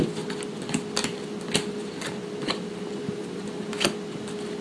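About six sharp, separate clicks spaced irregularly, from computer input while playing a card game, over a faint steady hum.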